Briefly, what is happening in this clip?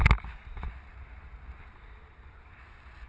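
Wind rushing over the microphone of a camera riding on a moving mountain bike, over a low rumble from the ride.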